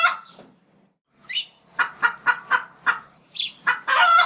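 A rooster calling: a squawk at the start, a quick run of about six clucks, then a longer call near the end.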